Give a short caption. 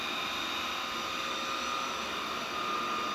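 A few faint clicks.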